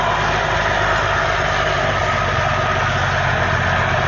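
Bucyrus dragline's diesel engine running steadily with a low, even hum.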